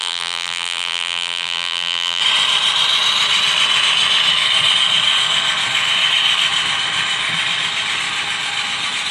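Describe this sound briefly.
HO scale model well cars with metal wheels rolling past on track, their wheels clattering and rattling steadily on the rails.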